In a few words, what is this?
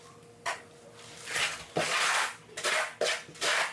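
trowel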